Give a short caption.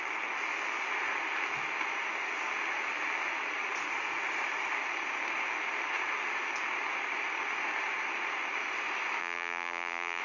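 Steady, even hiss of background noise with no change over the whole stretch.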